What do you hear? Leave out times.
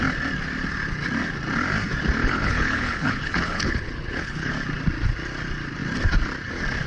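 Dirt bike engine revving up and down while riding through deep snow, with a few sharp knocks along the way.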